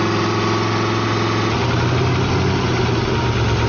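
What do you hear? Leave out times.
Turbocharged GM LS1 5.7 L V8 idling, not sounding right though firing on all eight cylinders; a vacuum hose left disconnected is giving it a large vacuum leak.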